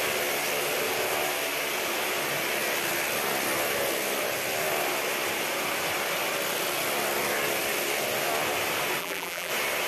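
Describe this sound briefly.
Several motorcycle engines running hard together as the bikes circle the vertical wall of a wooden well-of-death drum. A loud, dense, steady drone whose pitch keeps wavering up and down as the riders work the throttles.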